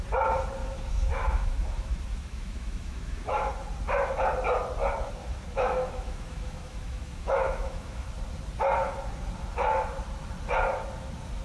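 Yakutian laika bay-barking at a moose it is holding at bay: single barks at irregular intervals, about a second apart, with a quick run of about six near the middle.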